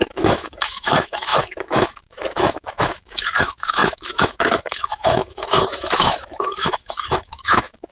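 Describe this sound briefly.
Hard ice cubes being bitten and chewed.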